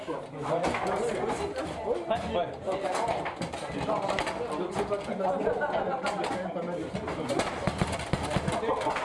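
Table football in play: the ball struck by the figures and the rods knocking, with a quick flurry of sharp clacks about seven and a half seconds in, over people talking in the room.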